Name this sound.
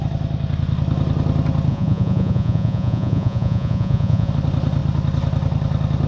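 ATV engine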